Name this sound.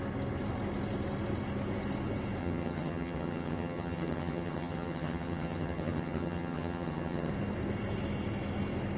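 machine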